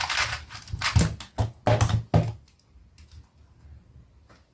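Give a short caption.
A plastic 2x2 speed cube being scrambled, its layers turned in short bursts of clicking.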